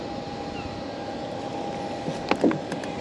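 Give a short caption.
Steady whine from a small electric motor.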